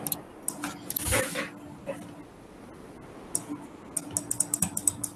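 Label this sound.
computer mouse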